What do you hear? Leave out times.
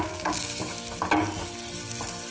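A tadka of green chillies, coriander powder and ground cumin and black pepper sizzling in hot oil in a steel frying pan while it browns. A wooden spatula stirs it, with a few sharp scrapes against the pan.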